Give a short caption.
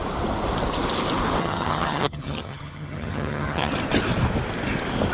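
Rushing river whitewater with wind buffeting the microphone.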